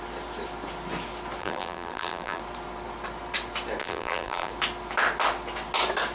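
A small audience clapping: a few scattered claps begin about one and a half seconds in, then build into denser applause.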